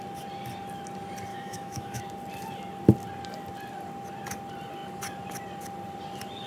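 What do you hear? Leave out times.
Knife work on a raw chicken carcass on a cutting board: faint scattered clicks and snips as the blade cuts through meat and joints.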